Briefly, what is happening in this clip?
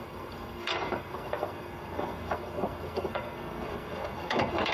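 Steel Pitman arm puller being worked loose and lifted off the freed Pitman arm under a steering gearbox.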